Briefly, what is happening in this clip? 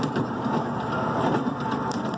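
Miniature ride-on train running along its track: a steady rumble and clatter of wheels on rails.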